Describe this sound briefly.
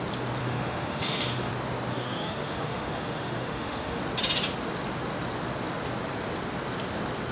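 Steady, high-pitched insect drone, with about eight short chirps scattered through it.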